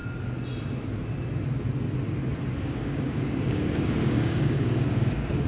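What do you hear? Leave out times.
Street traffic of motor scooters passing close by: a continuous low engine rumble that swells and fades as bikes go past.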